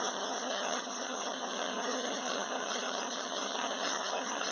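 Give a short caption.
River in flood rushing through its channel: a loud, steady noise of fast, churning water.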